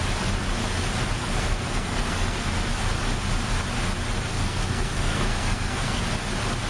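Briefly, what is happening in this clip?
Small ornamental waterfall, water pouring in many thin streams over a stone ledge into a pool: a loud, steady rush of splashing water.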